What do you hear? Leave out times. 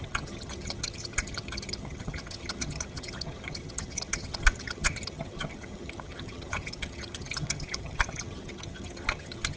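A cat crunching and chewing dry kibble in many quick, irregular bites, eating hastily.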